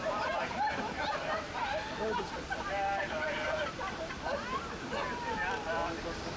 Paris, Place Pigalle, à la terrasse du café lomnibus
Pendant le tournage Pigalle la nuit canal+
Paris, France